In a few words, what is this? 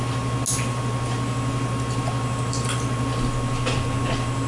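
computer clicks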